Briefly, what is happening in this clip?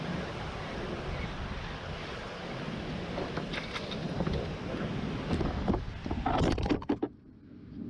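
Surf breaking on a rocky shore with wind on the microphone, steady throughout.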